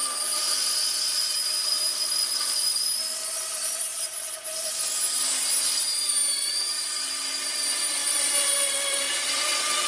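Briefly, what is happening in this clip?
Benchtop band saw running and cutting through a polymer AK-type magazine with steel-reinforced feed lips, a steady pitched whine whose pitch dips now and then.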